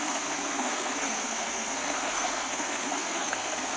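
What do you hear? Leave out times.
Shallow rocky stream running steadily over stones, a constant rush of water.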